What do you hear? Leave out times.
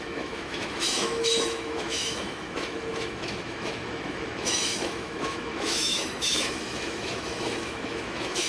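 VIA #1's fluted stainless-steel passenger cars rolling slowly by on the siding: a steady clatter of wheels on rail.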